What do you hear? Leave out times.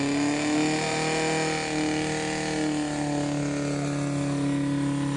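Portable fire pump's engine running steadily under load, feeding water into the hose lines of a fire-sport attack.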